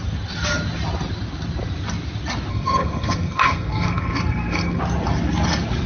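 Cleaver blade scraping along a water snake's body on a steel tray, with scattered small scrapes and clicks and one sharp clink of metal on metal a little over three seconds in.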